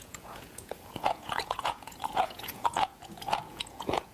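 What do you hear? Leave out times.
A person chewing raw spoon worm and other raw seafood close to the microphone.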